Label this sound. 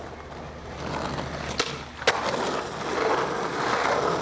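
skateboard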